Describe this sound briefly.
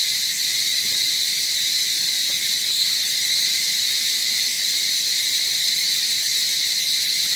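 Steady, high-pitched insect chorus droning without a break, with a few faint clicks now and then.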